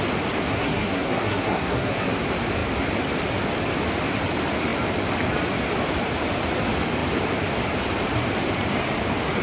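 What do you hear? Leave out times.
Whitewater river rapids rushing steadily, an even unbroken noise of churning water.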